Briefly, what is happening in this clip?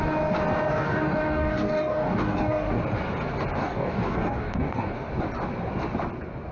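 An intercity train passing close on the next track, heard from the open window of a moving train.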